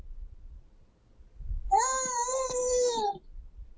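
A child's voice over a video call, holding one drawn-out vowel at a single high, level pitch for about a second and a half, beginning about two seconds in.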